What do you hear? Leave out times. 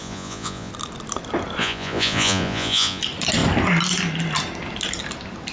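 Popping candy crackling in a mouth held up close to the microphone: many small, irregular sharp pops and clicks, with some chewing.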